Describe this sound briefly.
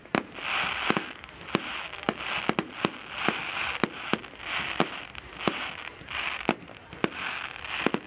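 Firework display.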